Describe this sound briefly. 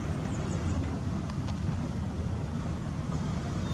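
Steady low rumble of engines from a Boeing 737-800 being pushed back by a tug.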